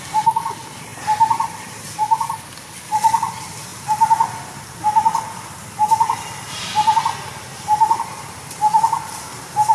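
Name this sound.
bird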